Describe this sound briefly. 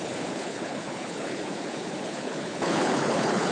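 Whitewater of a river standing wave rushing steadily close by, an even noise of churning water.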